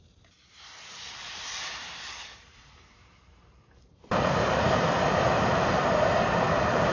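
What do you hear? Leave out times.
Handheld soldering torch burning steadily as it heats a copper fitting to sweat a solder joint.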